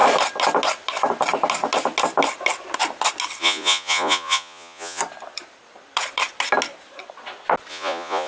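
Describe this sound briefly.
A wooden pestle pounding seasonings in a wooden mortar.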